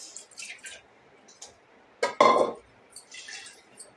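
Soaked dal and water poured from a steel bowl into a stainless-steel pressure-cooker pot, with faint splashing and scraping. A little past halfway the steel bowl clanks sharply against the pot, the loudest sound, and then the bowl is scraped out over the pot.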